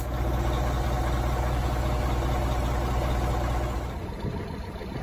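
Heavy diesel engine idling with a steady low rumble, which weakens about four seconds in.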